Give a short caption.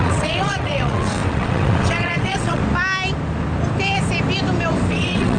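Heavy highway traffic noise, steady throughout.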